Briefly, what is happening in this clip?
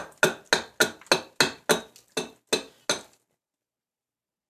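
Small hatchet chopping into a silver birch spoon blank held upright on a wooden chopping block.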